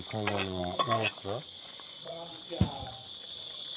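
A woman talking, over a steady high-pitched insect drone, with a single clink of a metal spoon against the cooking pot about three seconds in.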